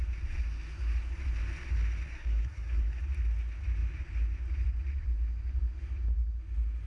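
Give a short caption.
Road noise from a car driving on wet asphalt, heard through a bonnet-mounted camera's microphone.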